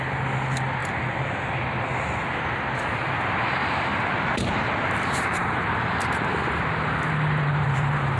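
Steady outdoor noise with wind rush on the phone microphone, a low steady hum near the start and again near the end, and one sharp knock about four and a half seconds in.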